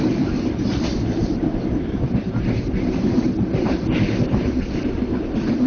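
Passenger train running at speed, heard from inside a carriage: a steady rumble of wheels on the track with air rushing past.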